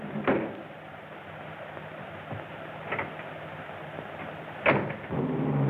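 A few knocks and clicks at the start, then a door slamming shut about four and a half seconds in. Right after it, an old car's engine starts a steady low running hum.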